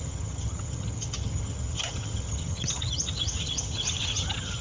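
A bird chirping over faint steady outdoor background noise. It gives a quick run of short, rising high notes, about eight of them, starting about three seconds in, just after a sharp click, with a single short chirp about two seconds in.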